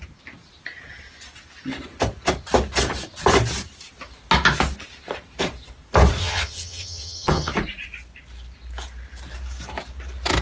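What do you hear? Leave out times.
Wooden soap slab mould being taken apart by hand: irregular knocks, clunks and rubbing as the pins and wooden side panels come away from the silicone liner.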